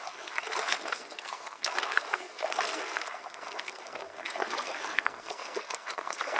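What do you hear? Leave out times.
Shallow river water splashing and sloshing in uneven bursts as someone wades through it and reaches into it, over the running stream.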